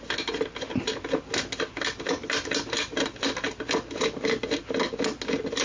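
Phillips screwdriver backing the centre screw out of a Carousel gumball machine bank's metal base, with a quick run of small clicks, about three or four a second.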